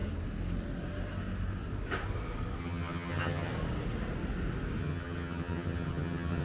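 City street ambience: a steady low rumble of road traffic, with two brief knocks about two and a half and nearly three and a half seconds in.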